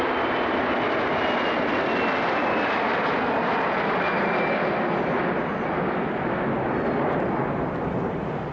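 Swiss Airbus A340-300's four jet engines at take-off thrust as it climbs out: a loud, steady jet roar with a thin whine sliding slowly down in pitch over the first five seconds, easing off a little near the end.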